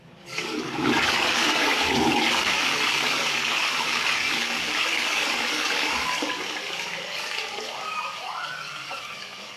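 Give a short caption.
Toilet flushing.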